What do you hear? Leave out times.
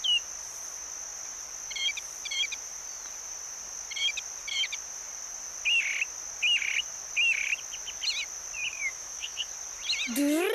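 Birds chirping over a steady high-pitched insect drone.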